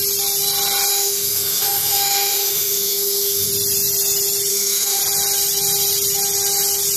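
CNC router spindle running with a steady high whine and a cutting hiss as its end mill mills a pocket into a white block. A second, higher tone comes and goes several times.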